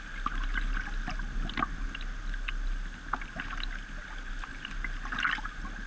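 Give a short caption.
Choppy river water slapping and gurgling against a kayak's bow as it moves, with irregular splashes of water and paddle strokes.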